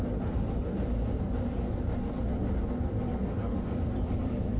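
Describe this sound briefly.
Rack-railway steam locomotive propelling a passenger carriage uphill, heard from inside the carriage: a steady, loud run of engine beats and running-gear clatter, with the carriage rattling along.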